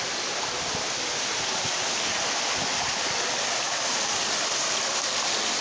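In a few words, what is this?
rushing noise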